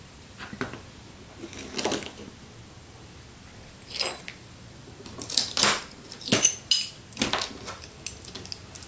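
Small pieces of cut sheet glass clinking and tapping as they are picked up, handled and set down on a cutting mat. The light clinks are scattered at first and come more often in the second half.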